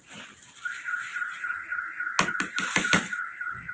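A few light clicks and scrapes of a spoon in a small bowl of porridge, a little past the middle. Under them a thin, high, steady whine sets in about a second in and carries on.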